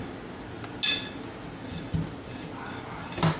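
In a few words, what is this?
plate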